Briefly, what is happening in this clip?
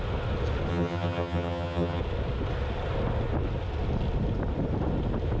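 Steady wind buffeting the microphone, a loud, even low rumble with no clear events.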